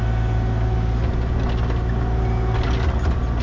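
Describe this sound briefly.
Excavator engine revving up and running steadily at high revs while backfilling the tank hole.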